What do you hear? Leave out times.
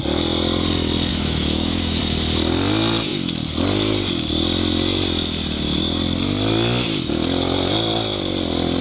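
Trail motorcycle engine pulling hard up a rough dirt hill, its revs rising and falling with the throttle.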